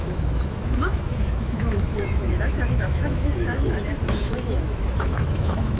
Soundscapes > Urban
Subject : Ambience of the newly built bridge connecting the Cathedral and Pratgraussal sitting near the middle facing east. Quite a few people due to it being recently opened (near the 28th of may) Along with a Triathlon event going on. Date YMD : 2025 06 09 (Monday) Location : Pratgraussal Albi 81000 Tarn Occitanie France. Outdoors Hardware : Tascam FR-AV2, Soundman OKM1 Binaural in ear microphones. Weather : Clear sky 24°c ish, little to no wind. Processing : Trimmed in Audacity. Probably a 40hz 12db per octave HPF applied. (Check metadata) Notes : That day, there was a triathlon going on.